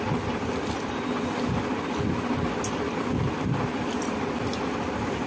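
Eating by hand: fingers mixing and squishing rice with chicken curry on a banana leaf, with chewing and mouth sounds, a few soft thumps in the middle and some light clicks, over a steady low hum.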